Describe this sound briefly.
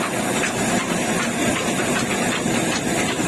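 Village chakki (grain-grinding mill) running, grinding cattle-feed grain fed from its hopper: a loud, steady mechanical din.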